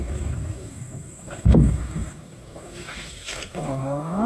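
Kayak paddling: paddles dipping and knocking against the hull, with one loud thump about one and a half seconds in. Near the end comes a short rising tone.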